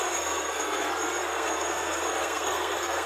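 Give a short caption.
Borewell drilling rig running: a loud, steady mechanical din from its engine and drilling gear, unchanging throughout, with a constant high whine on top.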